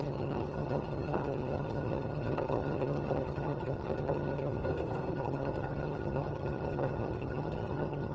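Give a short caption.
Washing machine drum turning through a wash, heard from inside the drum: a steady motor hum with water and suds sloshing, and a few sharp knocks against the drum.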